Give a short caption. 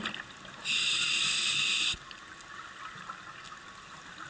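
Scuba diver breathing through a regulator underwater.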